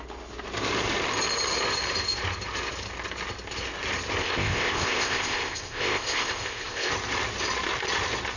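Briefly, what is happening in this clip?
Kitchen sounds: dishes, glassware and cutlery clinking and knocking at irregular intervals, with crinkling and rustling in between.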